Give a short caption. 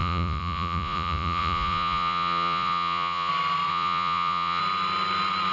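Quadcopter's brushless motors and propellers whining steadily, recorded from a camera on the airframe.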